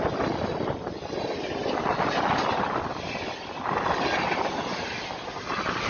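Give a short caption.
Freight train passing close by at about 50–60 mph: a steady rush from the cars, with the wheels clicking over the rail joints.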